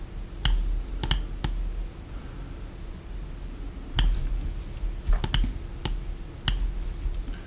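Computer mouse buttons clicking: about ten sharp, irregular clicks, some in quick pairs, over a faint steady hum.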